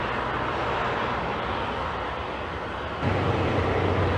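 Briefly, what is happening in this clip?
Boeing 737-800's CFM56-7B jet engines running as the airliner rolls out along the runway after touchdown.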